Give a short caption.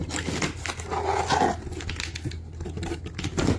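Plastic cat-treat packet being crinkled and pulled open by hand.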